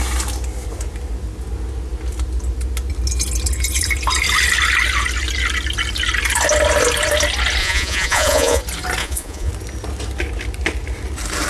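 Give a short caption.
Sulcata tortoise moving about by its water dish and over artificial turf.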